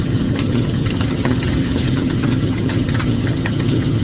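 Salmon fillet frying in melted butter in a pan: a steady sizzle with scattered small pops and crackles, over a steady low hum.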